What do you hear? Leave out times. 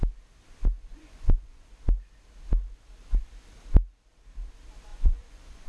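A horse being ridden on arena sand, heard through a helmet-mounted camera.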